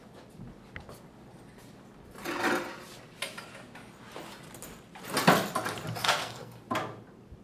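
A person setting a backpack down and pulling out a chair to sit at a table: a few short scraping and knocking noises, the loudest a cluster about five and a half seconds in.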